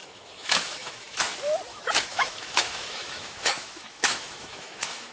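Dry leaves and twigs crackling and snapping as a dog digs and pushes its head into a burrow in leafy ground: about eight sharp, irregular snaps.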